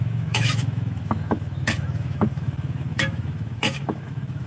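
Metal spatula clinking and scraping against a cooking pan while stirring adobong kangkong, in about eight irregular sharp clinks over a low steady hum.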